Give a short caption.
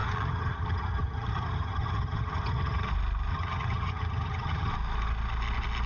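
Racing kart engine running hard at track speed, heard from a camera mounted on the kart.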